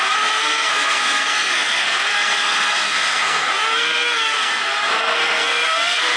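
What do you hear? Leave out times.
Car engine heard from inside the cabin, sped up with the time-lapse footage so that it sounds like a high-pitched motor whine. Its pitch rises and falls over and over as the car accelerates, shifts and slows.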